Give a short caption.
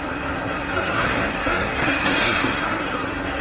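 Motorcycle riding along a road, heard from a camera mounted on the bike.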